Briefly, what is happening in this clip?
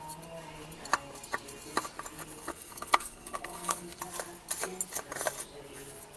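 Metal spin-on oil filter being handled and screwed on by hand against the engine's filter mount.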